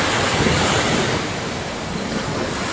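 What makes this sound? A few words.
ocean waves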